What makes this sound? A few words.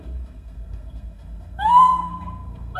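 monkey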